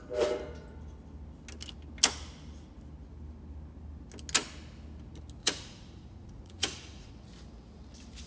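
A short squeak about half a second in, then four sharp clicks or knocks one to two seconds apart, each with a brief ringing tail, over a steady low hum.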